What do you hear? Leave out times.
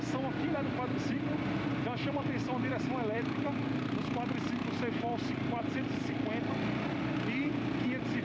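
CFMoto CForce 520 ATV's single-cylinder engine running steadily as the quad is ridden along a dirt trail, heard from the rider's seat.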